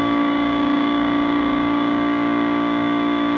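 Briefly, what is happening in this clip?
Sustained audio feedback: a steady drone of several held tones, the loudest a low hum, with no change in pitch or level.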